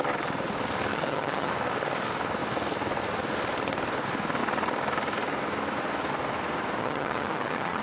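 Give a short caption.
Helicopter flying overhead on a load-lifting job: a steady rotor noise with a low, even hum beneath it.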